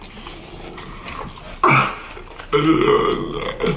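A person burping after a taste of Sprite: a short, sudden burp about two seconds in, then a longer drawn-out one near the end.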